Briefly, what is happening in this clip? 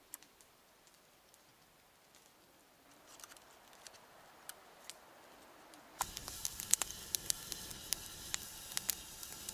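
Campfire crackling, with scattered sharp pops.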